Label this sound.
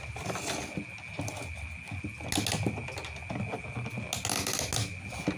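multimeter buzzer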